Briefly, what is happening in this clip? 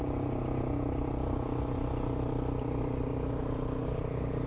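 Suzuki DR-Z400E's single-cylinder four-stroke engine running steadily as the motorcycle is ridden along.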